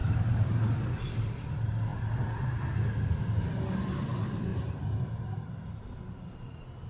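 Amsterdam street tram rumbling past, a loud low rumble that fades away over the last couple of seconds.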